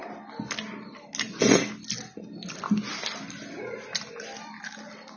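A hamster chewing and biting: a run of irregular crunchy clicks, the loudest about one and a half seconds in.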